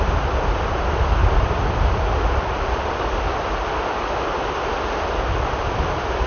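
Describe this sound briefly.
Fast mountain river rushing over rocks, a steady wash of water noise, with wind buffeting the microphone in gusts.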